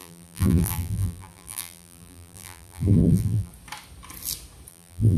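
Handling noise from a plastic 4G router held in the hands: faint small clicks of fingers on the casing, with three low, muffled rustles about two seconds apart.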